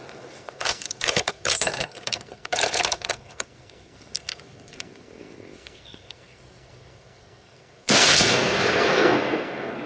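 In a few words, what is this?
rifle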